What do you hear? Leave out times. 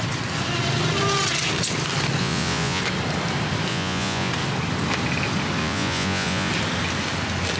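Steady street traffic noise, a constant din of passing vehicles.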